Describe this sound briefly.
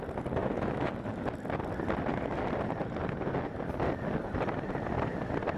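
Onboard sound of a Yamaha Wildstar V-twin cruiser riding at road speed: steady wind noise buffeting the microphone over the running engine.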